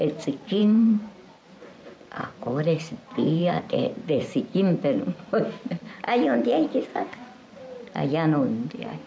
Speech > Solo speech
Doña Rosaura habla Chorti Honduras Copan
Voice of Doña Rosaura, one of the last speakers of the "Chorti" indigenous language in Copan Ruinas, Honduras. His project tries to record the sounds of the last speakers of the almost extinct language named Chorti, from Mayan heritage.
ancestral, chorti, copan, field-recording, honduras, indigenous, language